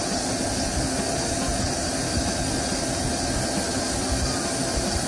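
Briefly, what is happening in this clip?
Doosan CNC lathe running, a steady machine noise with a strong high hiss and a faint hum underneath.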